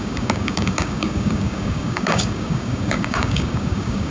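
Stylus tip tapping and clicking on a tablet's glass screen during handwriting: a string of faint, irregular clicks, one sharper than the rest a little past two seconds in.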